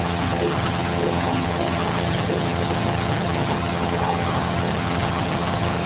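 A steady low hum over a constant hiss, unchanging throughout.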